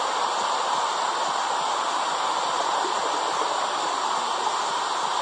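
Womb-sound track for soothing babies: a steady whooshing rush like flowing water, even in level, with no clear beat.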